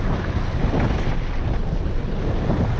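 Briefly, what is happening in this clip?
Heavy wind buffeting an action camera's microphone as the mountain bike it rides on descends a dirt singletrack at speed, mixed with the rattle of the bike over trail bumps.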